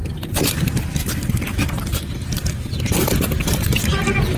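Rustling and scraping of a fine-mesh ring net as fish are picked out of it by hand, with a sharp knock about half a second in and a short run of knocks about three seconds in.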